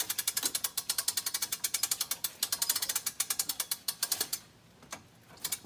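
A ratcheting mechanism clicking rapidly and evenly, about ten clicks a second, as something is cranked up. The clicking stops about four and a half seconds in, leaving only a few scattered clicks.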